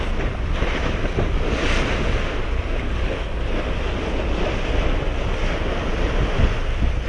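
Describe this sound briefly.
Bow wave of a moving ship.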